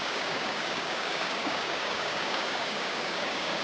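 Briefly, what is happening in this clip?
Steady rushing water.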